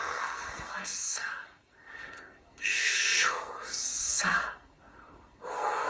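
A woman's voice making a series of forceful breathy exhalations and whispered hissing sounds, about five separate breaths, without a pitched voice.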